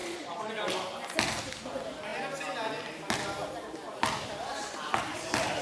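A basketball bouncing on a gym floor, four sharp thuds about a second apart, ringing in a large hall under people talking.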